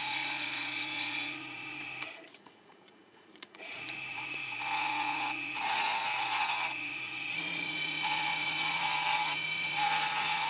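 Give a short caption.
Wood lathe running while a gouge cuts the outside of a dry spalted maple bowl blank: stretches of hissing, scraping cutting noise that stop and start, over a steady motor hum.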